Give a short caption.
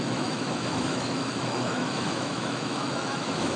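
Steady running noise of a KiHa 47 diesel railcar at speed, heard from inside the carriage: the wheels on the rails and the underfloor diesel engine.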